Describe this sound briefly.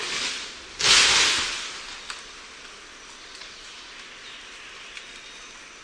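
Leaves and branches rustling and shaking as a lion-tailed macaque moves through a tree: a few swells of rustle.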